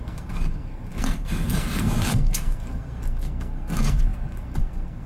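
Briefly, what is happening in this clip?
Cardboard box being opened by hand: its tape seal torn and the cardboard flaps handled, giving scattered tearing and rustling strokes with a few light taps.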